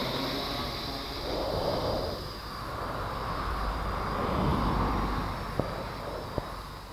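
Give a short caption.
X500 Reptile quadcopter's electric motors and propellers buzzing in flight, a steady high whine whose pitch shifts as the throttle changes. Three short whooshes come through.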